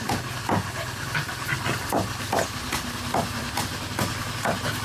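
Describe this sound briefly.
A heavy cleaver chopping a pile of leafy greens on a wooden board.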